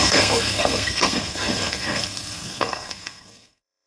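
Metal spatula stirring and scraping thick masala paste frying in mustard oil in a stainless steel kadhai, over a steady sizzle, with two sharp scrapes against the pan in the first second and a half. The masala is fried to the stage where the oil separates from it. The sound fades out near the end.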